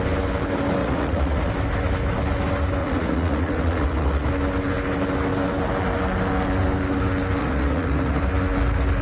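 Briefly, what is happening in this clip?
Ultralight aircraft engine and propeller running steadily at one pitch, over a heavy low rumble.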